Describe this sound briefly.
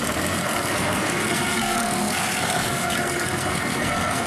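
A 150 hp farm tractor's engine running under load while its PTO drives a MeriCrusher MJH-1.2 STG stump crusher, the rotor running steadily and grinding stumps and soil into mulch.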